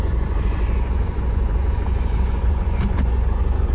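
Renault M9R 2.0 dCi four-cylinder diesel in a Nissan Qashqai idling steadily, heard from inside the cabin. Two light clicks come about three seconds in.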